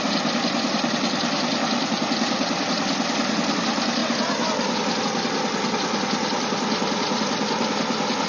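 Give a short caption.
Single-cylinder diesel engine of a power tiller (two-wheel tractor) running steadily.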